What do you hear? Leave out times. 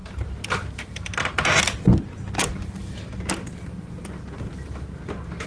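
Footsteps, knocks and clicks of a person climbing up into a loft and moving over its boards.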